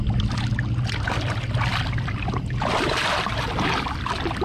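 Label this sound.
fish splashing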